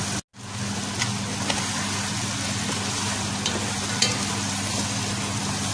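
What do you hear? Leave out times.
Chicken pieces sizzling in hot oil with chopped onion and garlic, browning in a pot. A wooden spatula stirs them and knocks against the pot now and then.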